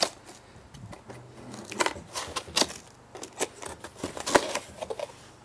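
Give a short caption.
Cardboard shipping carton being opened by hand with scissors: irregular clicks, crinkles and scrapes of the cardboard flaps and packing tape.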